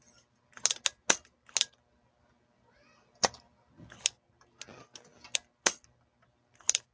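Spring-loaded desoldering pump snapping over and over while solder is cleared from the pins of a CRT TV's horizontal output transistor: a string of sharp, irregular clicks, some in quick pairs.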